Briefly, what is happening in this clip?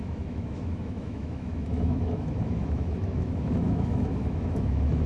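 Cummins ISL9 diesel engine of a 2011 NABI 416.15 transit bus heard from on board, running with a steady low drone.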